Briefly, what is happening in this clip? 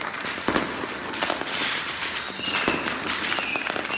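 Fireworks and firecrackers going off all across the neighbourhood: a dense, unbroken clatter of overlapping bangs and crackling, some sharp and close, most distant.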